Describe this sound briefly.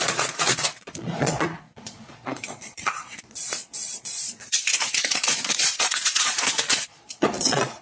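Plastic and foil packaging crinkling and rustling in the hands, with short taps and clicks as packets are set into plastic drawer organizers. It comes in bursts broken by brief pauses.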